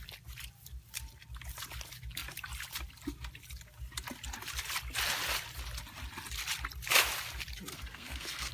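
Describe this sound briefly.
Muddy water in a shallow rice-field pool being bailed out by hand with plastic buckets.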